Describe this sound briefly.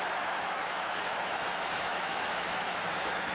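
Hockey arena crowd noise during play, a steady murmur of many voices heard through an old broadcast recording with a constant low hum.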